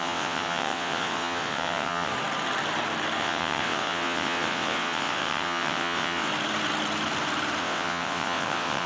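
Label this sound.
monster truck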